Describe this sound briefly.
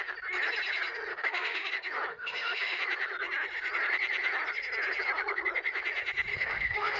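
A chorus of many frogs croaking at once, dense and unbroken, with overlapping rapid pulsing calls.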